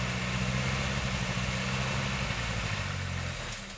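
Off-road 4x4's engine running at steady, held revs, then easing off about three and a half seconds in.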